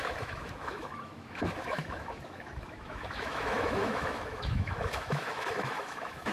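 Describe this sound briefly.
Pond water splashing and sloshing as a person wades and swims through it, coming in several uneven surges, with a few short sharp slaps on the water.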